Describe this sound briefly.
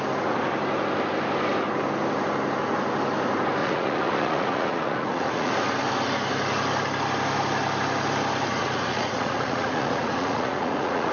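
Massey Ferguson 35X tractor's diesel engine running steadily.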